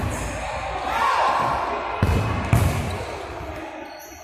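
Futsal ball being kicked and struck on a hard indoor court in a large hall: a sharp thud at the start, then two more about half a second apart a little after two seconds in, with players shouting in between.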